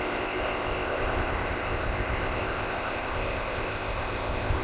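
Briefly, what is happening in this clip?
Electric heat gun blowing hot air to shrink heat-shrink tubing. After a short first blast and a brief pause, it runs steadily.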